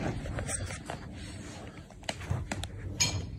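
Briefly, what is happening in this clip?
A small long-haired dog chewing and nibbling, faint, with many small clicks and snaps of its teeth.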